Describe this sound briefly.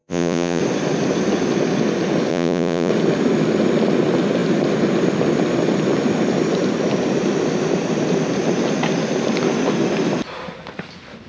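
Jetboil gas stove burner running with a steady hiss as water heats.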